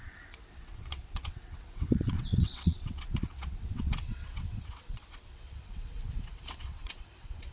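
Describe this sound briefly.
Small clicks and rattles of a child bike seat's metal mounting bar and clamp being handled and adjusted, over low gusts of wind on the microphone.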